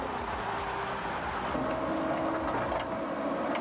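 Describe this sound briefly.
Toy remote-control construction vehicles running.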